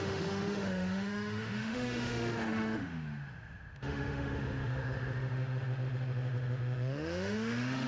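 Ski-Doo snowmobile's two-stroke engine revving up, holding, then dropping back; after a cut it runs at a steady note that climbs again near the end as the throttle is opened.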